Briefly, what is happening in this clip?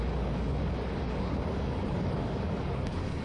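Engine and road noise of a moving vehicle heard from inside its cabin: a steady low rumble.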